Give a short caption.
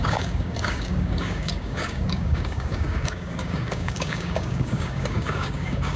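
Hoofbeats of a horse cantering on a sand arena surface, a running series of short thuds.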